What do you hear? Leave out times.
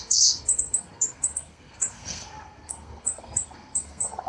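Caged saffron finch (jilguero dorado) singing.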